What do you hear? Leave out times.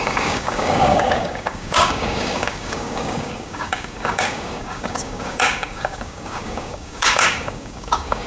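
Irregular small metal clicks and taps as a hand driver turns and seats large-flange button-head bolts holding brake-line clips on a motorcycle fork guard.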